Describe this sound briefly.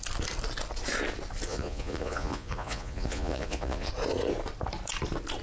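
Close-miked eating: biting into and chewing soft steamed stuffed buns, a steady run of moist chewing clicks and mouth smacks.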